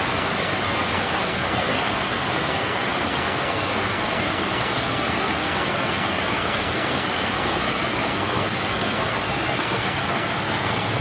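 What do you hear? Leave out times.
Steady rain falling on broad tree leaves: a dense, even hiss of drops pattering on foliage, with no let-up.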